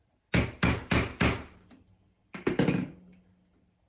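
Claw hammer tapping a laser-cut wooden piece down into its slots to seat it: four quick taps about half a second in, then a few more near the three-second mark.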